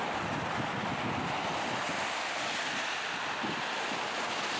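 Wind blowing across the microphone: a steady rushing hiss with a gusty, fluttering rumble underneath.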